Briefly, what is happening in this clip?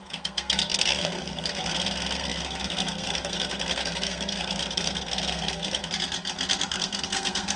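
Ford F100 engine running through a new custom dual exhaust with Black Widow Widow Maker 10 mufflers and a stainless X-pipe, idling with a steady, loud exhaust note.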